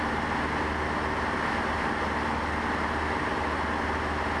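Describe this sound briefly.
Single-engine light aircraft's engine and propeller running steadily, heard from inside the cockpit with wind noise over the canopy.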